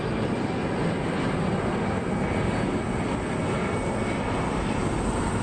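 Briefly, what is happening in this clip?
Jet roar of an Airbus A320-211's twin CFM56 turbofans at climb power as the airliner climbs away after takeoff: a steady roar with whining tones that slowly fall in pitch as it moves off.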